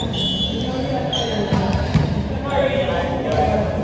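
A volleyball bouncing a few times on the hard floor of an indoor court under players' background chatter. A couple of short, high squeaks come early on and near the middle.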